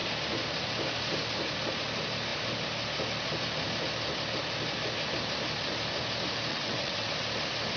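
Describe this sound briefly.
Diesel engine of a 50-tonne truck crane running steadily.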